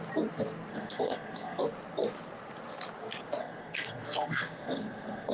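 Two people eating rice and curry with their hands: irregular wet smacks and chewing clicks as mouths and fingers work the food, with a few sharp smacks in quick succession.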